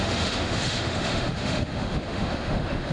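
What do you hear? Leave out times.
Loaded coal hopper cars of a long freight train rolling past, a steady rumble and rattle of steel wheels on the rail.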